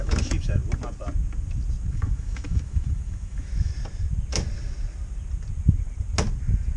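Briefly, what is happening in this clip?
Steady low rumble of wind buffeting an action camera's microphone.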